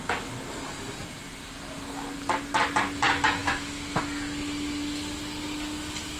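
A quick run of about six sharp knocks or clanks in the middle, with a single knock before it and another after, over a steady low hum.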